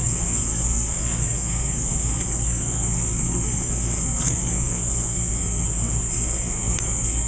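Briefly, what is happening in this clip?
Steady high-pitched chorus of summer insects.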